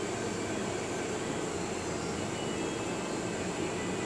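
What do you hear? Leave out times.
Steady, unchanging mechanical drone with an even whoosh, like workshop ventilation.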